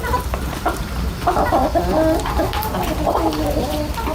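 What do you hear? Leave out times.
A flock of chickens clucking as they feed.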